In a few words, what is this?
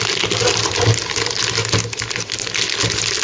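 plastic bag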